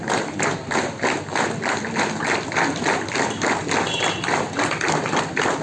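A group of people clapping together in a steady rhythm, about four claps a second.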